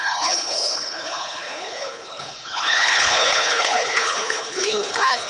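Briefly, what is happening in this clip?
A basketball bouncing on a gym's hardwood floor during play, with players and spectators shouting.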